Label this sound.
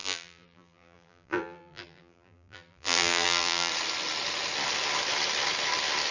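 electric ratchet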